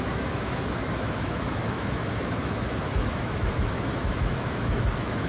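Water pouring steadily over a stepped waterfall and rushing through the rocky stream below: a dense, even hiss of falling water with no changes.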